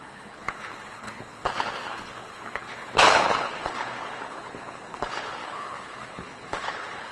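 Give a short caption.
Fireworks firing from the ground.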